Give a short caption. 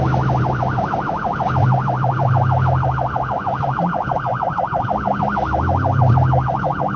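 Ambulance siren heard from inside the cab while responding to a call: one slow wail sweeping up and down.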